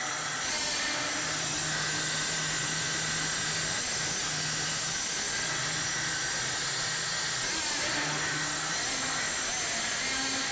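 Small nitro engine of an HPI Savage X RC monster truck running loud, its high buzzing note breaking off and coming back every second or so as the throttle is worked.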